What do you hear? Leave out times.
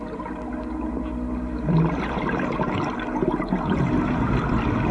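Scuba diver breathing through a regulator underwater.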